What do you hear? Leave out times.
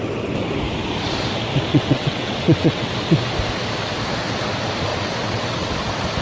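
Fast-flowing creek rushing over rocks in small cascades, a steady sound of running water.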